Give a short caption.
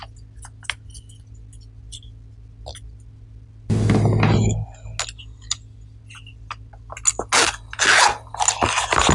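Small plastic toys being handled: scattered light clicks and taps, a brief dull rustle.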